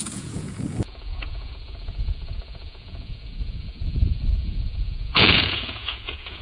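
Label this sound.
rifle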